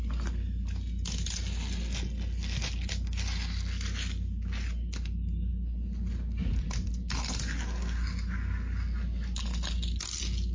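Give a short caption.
Close rustling, scraping and clicking handling noises as a hand moves a small toy train car and paper crossing cutouts by a wooden toy track, over a steady low hum.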